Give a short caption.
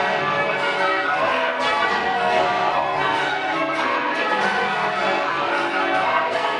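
A ring of twelve church bells ringing changes, loud and close in the belfry: an unbroken stream of bell strikes, each round stepping down in pitch from treble to tenor and repeating.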